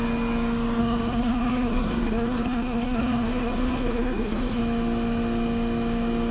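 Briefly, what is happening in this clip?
The 20-horsepower MultiCam TurboVac vacuum hold-down system is running steadily. It makes a loud, even mechanical drone with a strong constant hum.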